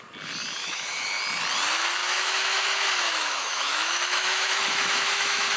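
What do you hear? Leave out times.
Ozito 710-watt corded electric drill free-running with no load.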